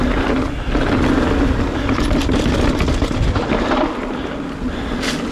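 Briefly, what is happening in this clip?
Mountain bike ridden fast down a rocky trail: tyres rolling over rock with many sharp knocks and rattles from rock strikes and the bike's chain and frame, over steady wind noise on the microphone.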